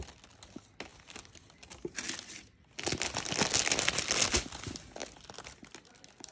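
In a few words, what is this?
tissue paper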